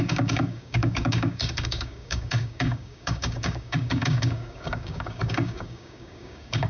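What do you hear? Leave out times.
Typing on a Trust Thosa wireless membrane keyboard: quick, irregular key clicks from both hands.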